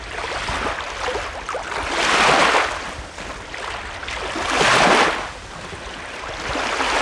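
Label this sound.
waves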